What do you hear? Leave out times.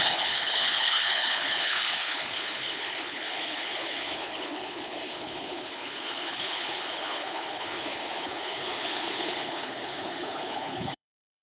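Radio-controlled scale Kamov Ka-32 helicopter with coaxial rotors, running in a low hover and settling onto the tarmac. The steady rotor and motor noise swells louder and softer as the model moves.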